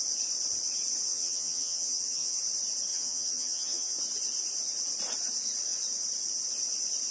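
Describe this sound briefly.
A steady, high-pitched insect chorus drones without a break, with a few faint taps underneath.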